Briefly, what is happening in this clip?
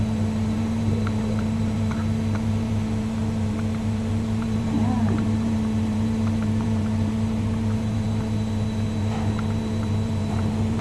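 A steady low hum runs throughout.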